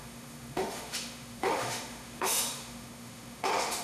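Kitchen knife chopping raw shrimp on a cutting board: four sharp knocks of the blade hitting the board, roughly one a second.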